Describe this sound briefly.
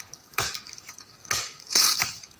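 Machete chopping into the base of a charred tree trunk, sharp wooden strikes.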